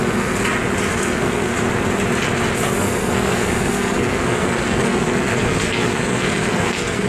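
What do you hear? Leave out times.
Asphalt plant machinery running steadily: the oil burner firing into the rotary drum gives a continuous hissing rush over a low hum of motors.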